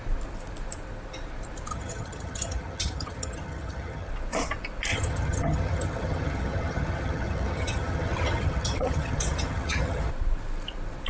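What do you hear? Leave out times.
Irregular clicks of a computer mouse and keyboard, singly and in short runs.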